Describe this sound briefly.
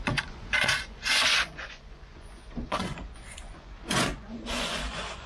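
Wooden baker's peel scraping and knocking on the stone floor of a wood-fired oven as pide are slid in and out: a few short scrapes and sharp clicks.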